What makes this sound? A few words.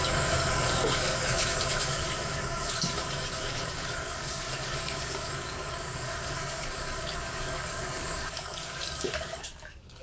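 water tap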